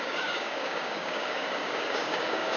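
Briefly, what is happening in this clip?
New Jersey Transit double-deck Multilevel coaches rolling past close at speed: a steady rush and rumble of wheels on rail, with a few faint clicks.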